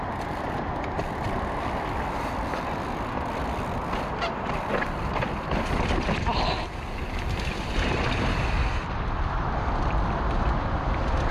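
Mountain bike rolling fast along a dirt singletrack and onto rock: tyre noise on dirt with clicks and rattles from the bike, and wind buffeting the microphone. It gets louder about five and a half seconds in.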